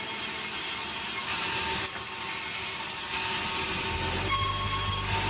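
Sawmill saw running with a steady machine whine and clatter as timber is fed through it; a deeper hum joins about three and a half seconds in.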